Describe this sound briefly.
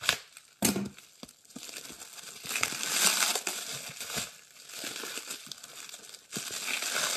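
Clear plastic wrap being cut and pulled off a bundle of books, crinkling and crackling in uneven bursts.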